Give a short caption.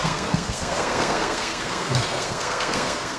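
Water dripping and pattering steadily inside a rock-cut tunnel, with a couple of soft low knocks.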